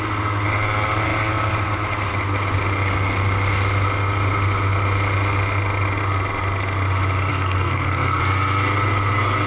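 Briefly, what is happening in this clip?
100cc two-stroke racing kart engine running hard, heard from on board the kart, its pitch falling and rising with the throttle through the corners.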